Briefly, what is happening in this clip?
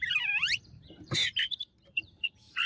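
Oriental magpie-robin (kacer) singing loudly in a cage. It gives a varied run of short phrases with brief pauses between them: rising and falling whistled notes mixed with fast clicking, rattling trills.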